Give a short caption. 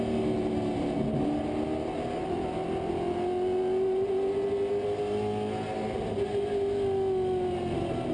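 Limited Late Model race car's V8 engine at racing speed, heard from inside the cockpit.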